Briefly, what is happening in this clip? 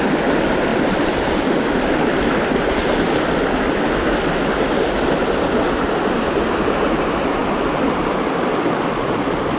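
Shallow river water rushing and splashing over rocks in a riffle, a steady noise.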